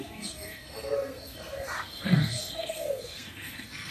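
Pigeons cooing, with a short dull thump a little past two seconds in.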